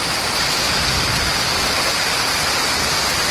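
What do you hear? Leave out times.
Heavy wind-driven rain in a violent storm, a loud steady hiss.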